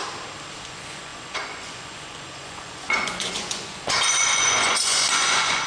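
A plate-loaded Rolling Thunder handle lifting 100 kg of weight plates. Its plates and steel loading pin clink as the lift goes up, then about three and a half seconds in they are dropped onto the platform with a loud metallic clang that rings for nearly two seconds.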